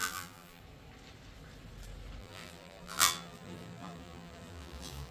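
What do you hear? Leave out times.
Dishes and cooking utensils being handled: a handful of separate clinks and knocks.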